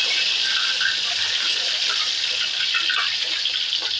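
Hot oil sizzling steadily around a tilapia head deep-frying in a wok, its second side being fried until golden.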